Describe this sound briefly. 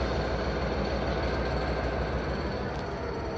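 EMD G22CW-2 diesel-electric locomotive's two-stroke diesel engine idling with a steady throb.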